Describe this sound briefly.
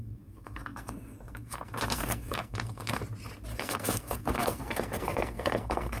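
Origami paper being folded and creased by hand along a crease line: crinkling and rustling with many small crackles.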